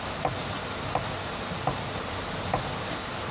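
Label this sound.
tapping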